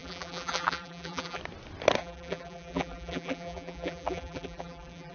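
Foil-lined freeze-dried meal pouch crinkling and rustling as it is torn open and handled, in irregular sharp crackles, the loudest about two seconds in.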